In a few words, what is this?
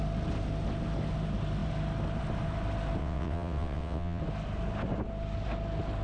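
outboard motor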